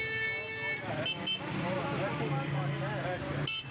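A vehicle horn held for about a second at the start, over a steady low engine rumble and people talking nearby, with a few short high beeps later on.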